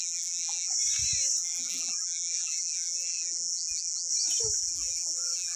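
Steady high-pitched insect drone with many small birds chirping and twittering over it, and a few dull low bumps about one and five seconds in.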